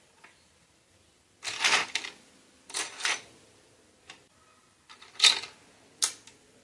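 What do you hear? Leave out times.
Small plastic toy dishes and utensils clicking and clattering as they are picked up and set down on a table.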